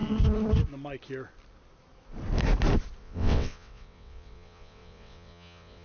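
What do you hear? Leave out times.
Honeybee buzzing loudly right at the microphone in two long stretches, a steady hum that wavers slightly in pitch.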